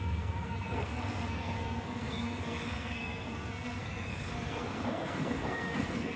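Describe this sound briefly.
A freight train's diesel locomotives sound a multi-note air horn in three blasts.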